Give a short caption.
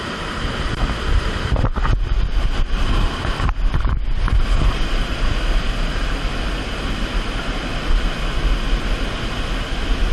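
Underground stream cascading down a cave shaft, a steady rush of water.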